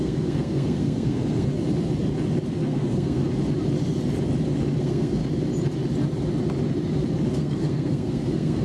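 Steady, deep cabin rumble of an Airbus A321 in flight, with engine and airflow noise heard inside the cabin by the window.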